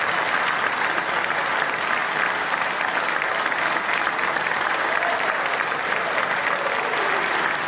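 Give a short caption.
Concert-hall audience applauding steadily.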